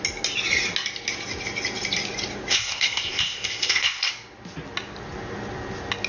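Metal spoon stirring a thick yogurt dressing in a ceramic bowl, clinking and scraping against the sides in quick, irregular taps, with a short pause about four and a half seconds in.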